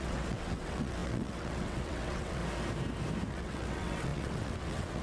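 Wind buffeting the microphone on a boat underway, over a steady rush of water with a low rumble.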